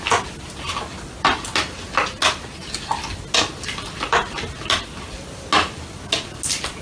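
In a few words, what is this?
spoon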